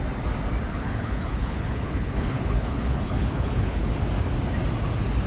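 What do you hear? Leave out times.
Vintage R1-9 subway train pulling into an underground station: a loud, steady rumble of steel wheels on the rails.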